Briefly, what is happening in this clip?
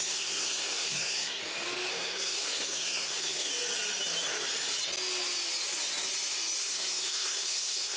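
Benchtop table saw running and cutting pine boards, a steady, loud whine and rush of the blade through the wood, its pitch sagging and recovering a few times as the cuts load it.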